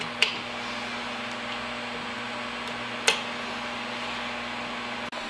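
Two sharp clicks, about three seconds apart, from hand tools and flexible metal conduit being handled at an oil burner motor's wiring box, over a steady low hum.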